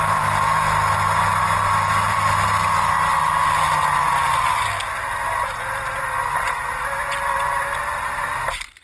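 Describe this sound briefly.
Blade 350 QX3 quadcopter's electric motors and propellers whining steadily, still spinning after it has come down in grass.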